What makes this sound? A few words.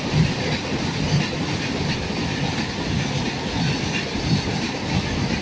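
freight train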